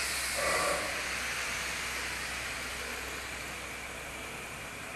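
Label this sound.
workshop noise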